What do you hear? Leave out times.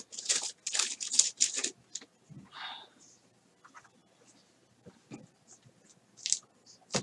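Plastic packaging of a trading-card hobby box crinkling and tearing in quick, short crackles.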